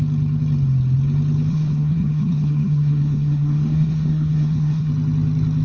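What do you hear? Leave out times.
Lamborghini Gallardo V10 starting through a straight, catless Fabspeed exhaust.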